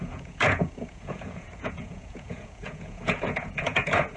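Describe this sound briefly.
Heavy old loft-joist timbers being shifted and set down on a wooden workbench: several sharp knocks of wood on wood, with bouts of scraping as the beams slide against each other.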